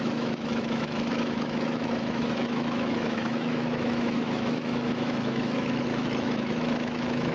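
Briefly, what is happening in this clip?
Small motorboat engine running steadily at an even speed, a constant drone.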